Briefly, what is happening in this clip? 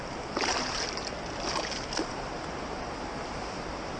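Flowing river water.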